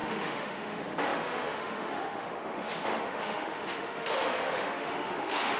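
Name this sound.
impacts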